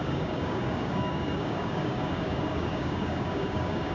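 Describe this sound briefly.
CNC flatbed knife-cutting table with a conveyor, running while cutting sticker film: a steady machine noise with a faint high whine.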